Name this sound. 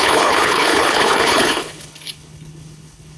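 sewing machine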